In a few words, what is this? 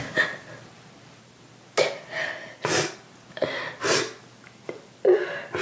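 crying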